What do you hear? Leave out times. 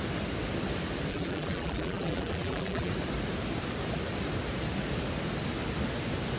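Steady rushing of a waterfall and of the rocky stream running below it.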